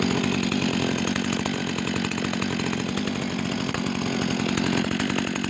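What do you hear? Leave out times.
Stihl MS 210 C two-stroke chainsaw running well on test.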